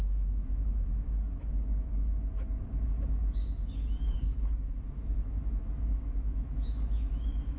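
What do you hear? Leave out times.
Car driving along a street, heard from inside the cabin, with a steady low rumble of engine and road.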